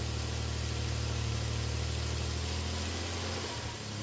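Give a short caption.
1998 Dodge Dakota engine running at idle with its serpentine belt and pulleys turning, run to check the newly replaced water pump and belt.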